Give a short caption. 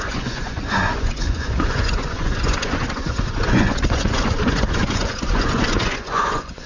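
Action-camera audio of a Dartmoor Hornet hardtail mountain bike riding down a dirt trail. Wind rushes steadily on the microphone, the tyres run over dirt, and the chain and frame rattle and knock constantly over the bumps.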